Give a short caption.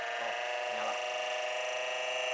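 12-volt DC oil transfer pump running dry off a battery, a quite loud, steady high-pitched whine with many overtones.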